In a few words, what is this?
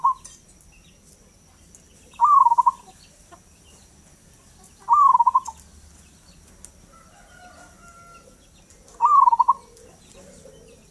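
zebra dove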